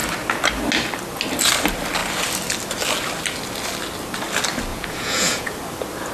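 Close-miked eating sounds: a person chewing and crunching food, with a few sharp clicks and short crunchy bursts spread through the quiet.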